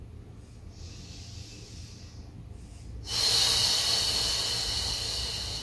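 A woman's controlled breathing during a Pilates exercise: a faint breath, then a louder, longer breath lasting about three seconds from about halfway through.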